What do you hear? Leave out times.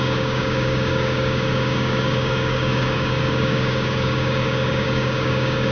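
Nissan Frontier's engine running steadily at a held fast idle of about 2500 rpm, its pitch unchanging, to purge trapped air from the cooling system, which the owner blames for the heater blowing no hot air.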